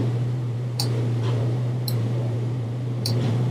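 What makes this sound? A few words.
computer mouse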